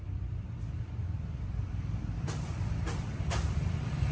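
Low steady hum of a running karaoke power amplifier, growing slowly louder, with three light clicks about half a second apart a little past the middle.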